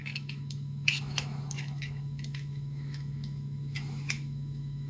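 Small metallic clicks and scrapes of a screwdriver working at the tight, threadlocked screws in a thumb ratchet's aluminium roto head, a few sharper clicks among them, over a steady low hum.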